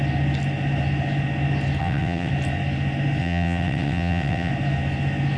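Steady low electrical hum with a fainter high whine over it, and a few faint clicks of chewing as a skewer of grilled chicken satay is bitten into.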